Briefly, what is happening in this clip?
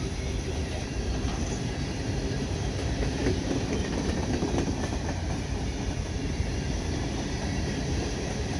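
Open-top freight hopper cars rolling past: a steady rumble and clatter of steel wheels on the rails.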